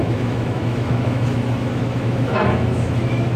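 A steady low room hum with faint background sounds, and one brief sharp sound a little under two and a half seconds in.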